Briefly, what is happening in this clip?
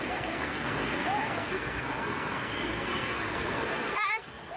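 Splash-pad fountain jets spraying and splashing water, with children's voices calling here and there.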